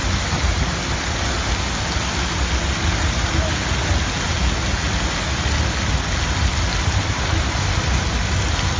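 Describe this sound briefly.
Many fountain jets spraying and splashing back into the pool: a steady rushing hiss of falling water.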